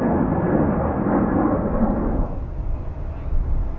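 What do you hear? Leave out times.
Jet engine noise from a Boeing 737-800's CFM56-7B turbofans, a loud, rough rumble.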